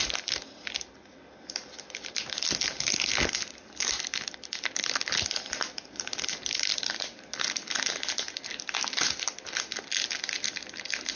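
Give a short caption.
Foil wrapper of a sealed Pokémon TCG Fusion Strike booster pack crinkling and crackling in irregular flurries as it is gripped and pulled at by hand, with tearing sounds. The pack resists opening.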